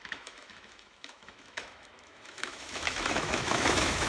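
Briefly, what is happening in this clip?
A big white fir crashing down through the surrounding trees.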